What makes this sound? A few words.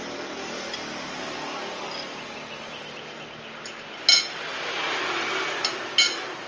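cutlery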